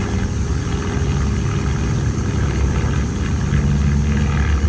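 Steady low engine rumble, growing a little louder and fuller near the end.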